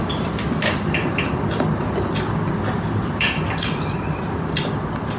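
A person eating: a string of faint, short clicks and smacks of chewing and cutlery, the loudest about three and a half seconds in.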